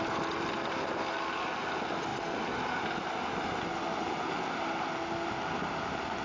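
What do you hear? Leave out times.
Case 450CT compact track loader's diesel engine running as the machine drives back and forth on its rubber tracks, with a steady whine over the engine noise.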